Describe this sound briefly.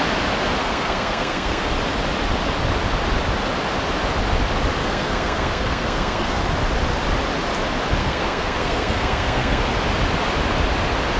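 Small surf washing in along a sandy shore, a steady rushing of waves that swells and eases gently, with some low wind rumble on the microphone.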